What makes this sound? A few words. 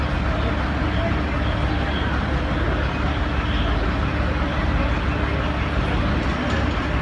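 street ambience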